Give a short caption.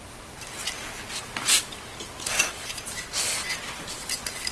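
A puppy's teeth gnawing and scraping on a rawhide chew bone.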